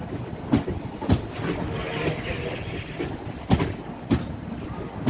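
Passenger train coaches rolling past on the next track, heard from a moving train: a steady rumble of wheels and air with sharp clacks in pairs as bogie wheels cross rail joints, and a short high squeal about three seconds in.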